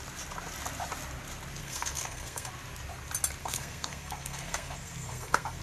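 Plastic aquarium filter parts being handled: scattered light clicks, taps and rustles as a blue corrugated hose is worked into the black filter box, with one sharper click near the end.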